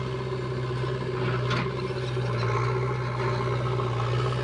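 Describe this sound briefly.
JCB 3DX Xpert backhoe loader's diesel engine running steadily under hydraulic load as the backhoe digs soil.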